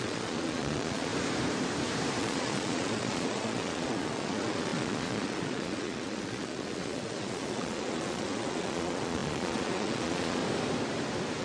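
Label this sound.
noise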